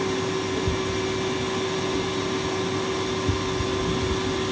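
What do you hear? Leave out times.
Electric Tullu water pump running with a steady motor hum and whine as it lifts supply water.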